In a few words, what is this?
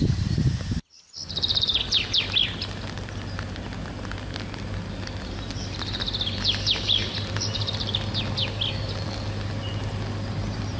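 birds, vehicle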